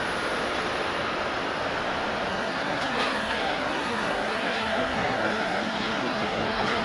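Boeing 737-700's CFM56-7B jet engines giving a steady rushing noise as the airliner rolls out on the runway after landing, growing slightly louder.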